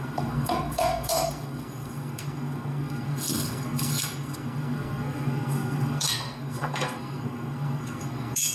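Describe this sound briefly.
A machined aluminium part being scraped and pried loose from taped workholding on a steel milling vise: scattered metallic clinks, scrapes and knocks, with two busier bursts of handling, over a steady low machine hum.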